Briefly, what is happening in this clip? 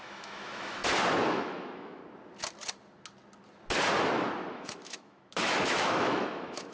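Remington 870 Tactical pump shotgun firing about five loud shots, each with a long echoing tail in the enclosed range, with short clicks of the pump action between shots.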